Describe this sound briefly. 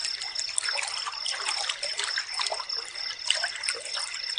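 River water trickling and babbling, with a steady high-pitched, rapidly pulsing trill of night insects running over it.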